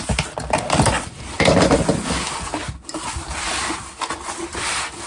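Packaging and bags of tumbling grit being handled, rubbing and rustling, with sharper knocks about a half and one and a half seconds in.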